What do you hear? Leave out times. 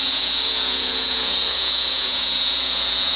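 Skyartec Wasp X3V flybarless electric RC helicopter hovering, its brushless motor and rotor giving a steady high-pitched whine.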